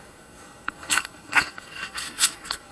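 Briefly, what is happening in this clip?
A dog gnawing and tugging on a knotted cotton rope toy.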